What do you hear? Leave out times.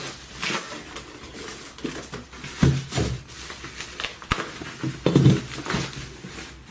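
Bubble wrap and plastic film crinkling and rustling as a wrapped bundle is cut open with a utility knife and the wrap is peeled away. It is a busy, uneven run of crackles throughout.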